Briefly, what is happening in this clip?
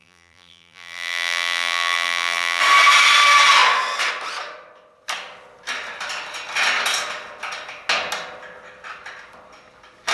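Steel pallet-rack frame parts being handled on a concrete floor: a series of clanks and scrapes with metallic ringing, in separate bursts broken by short silences.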